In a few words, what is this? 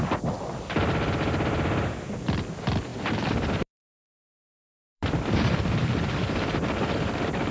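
gunfire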